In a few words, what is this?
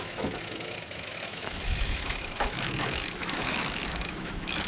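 wind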